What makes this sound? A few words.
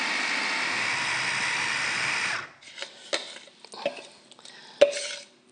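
food chopper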